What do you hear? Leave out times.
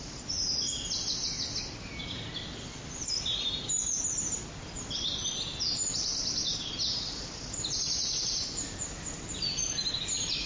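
Songbirds chirping and trilling in quick, high phrases.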